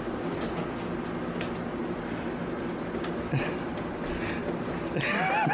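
A steady low hum, then a sudden sharp knock about three and a half seconds in, and near the end a loud, shrill shriek lasting under a second whose pitch wavers up and down.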